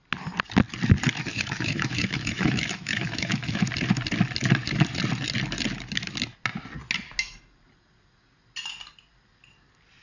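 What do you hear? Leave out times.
A hand whisk beating egg yolks and sugar in a bowl.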